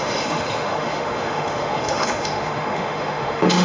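Water poured from a bottle into a pan of curry, a faint steady splashing trickle. A short knock near the end.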